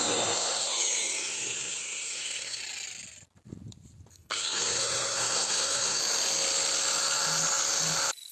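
Bosch jigsaw cutting a wooden board, its motor then winding down over a couple of seconds. After a short pause, an angle grinder with a sanding pad spins up and runs steadily, sanding the wood, then stops abruptly near the end.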